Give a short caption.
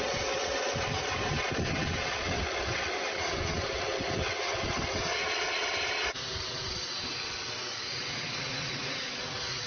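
Angle grinder grinding down fresh weld seams on steel tailgate repair patches, running continuously with its pitch shifting under load.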